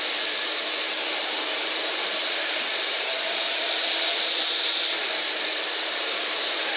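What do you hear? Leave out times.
Hand-held hair dryer blowing continuously over long hair.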